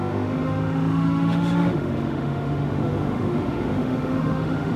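Lamborghini Huracán's V10 engine pulling hard under full acceleration on a straight, heard from inside the cabin. The engine note breaks briefly about one and a half seconds in, as at an upshift, then carries on pulling.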